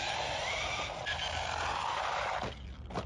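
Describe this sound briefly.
Brushless RC short-course truck (JJRC Q130) running fast on asphalt: a rushing hiss of tyres and drivetrain that swells and fades as it speeds past.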